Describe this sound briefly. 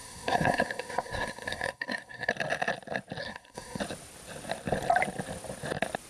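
Muffled underwater knocks, clicks and scrapes picked up through an action camera's waterproof housing on a gravel lake bed.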